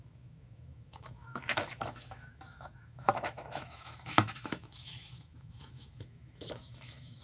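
Paper sheets being handled and set down: light rustling with a few sharp taps, the loudest about three and four seconds in, over a low steady hum.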